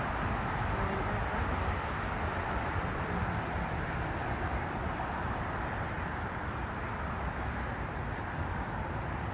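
Steady rumble of distant jet engines as a Korean Air Cargo twin-engine jet freighter moves along the runway, easing off slightly toward the end.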